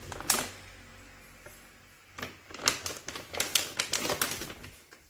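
Bag of dry puppy kibble rustling and crinkling as it is opened and a cup is dug into it, with a sharp crackle near the start and a busier run of rustling in the second half.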